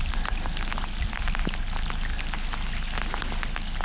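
Rain falling, with scattered drops ticking irregularly close by and one sharper tick about three and a half seconds in, over a faint low rumble.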